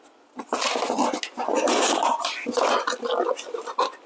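Rummaging in a cardboard accessory box: irregular rustling and scattered metallic clinks as an espresso portafilter is dug out and lifted.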